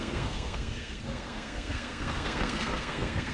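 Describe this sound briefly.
2021 Trek Slash 7 mountain bike descending a dirt flow trail, recorded close by on a GoPro: a steady rush of tyre noise and wind on the microphone, broken by many rattles and knocks as the bike runs over bumps.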